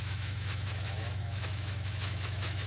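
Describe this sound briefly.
A steady low hum throughout, with faint crinkling of thin plastic bags being untied and emptied of raw meat.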